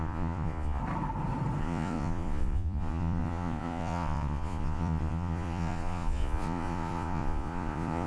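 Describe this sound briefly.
Steady road noise of a moving car heard from inside the cabin: an even low rumble of tyres and engine.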